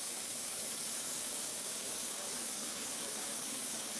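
Several miniature model engines running together on compressed air, a steady fast chuffing with a constant hiss of air.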